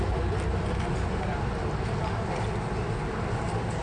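Café background: indistinct chatter from other people, a steady low rumble and scattered light clicks.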